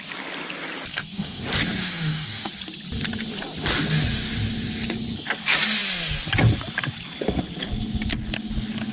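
Baitcasting reel being cranked in: a whirring gear hum that starts and stops several times, with a few sharp clicks. Just after the middle, a whir falls in pitch as the spool spins down after a cast.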